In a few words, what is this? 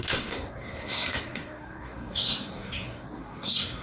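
bird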